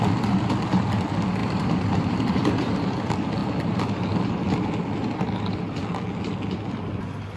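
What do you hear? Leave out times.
Model railway freight train of tank wagons rolling past on the track.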